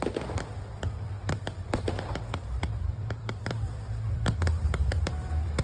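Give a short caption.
Fireworks display: a dense, irregular run of sharp bangs and pops as several shells launch and burst, over a steady low rumble.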